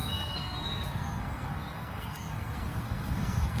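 Low, unsteady outdoor background rumble, with a few faint thin high whistles.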